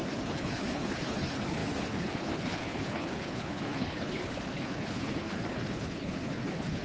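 Ocean surf washing onto a sandy beach, a steady rushing noise without distinct breaks, with wind buffeting the microphone and adding a low rumble.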